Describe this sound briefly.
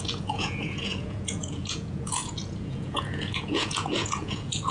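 A person biting and chewing raw cucumber sticks: a rapid run of crisp, wet crunches, with a few short pauses between bites.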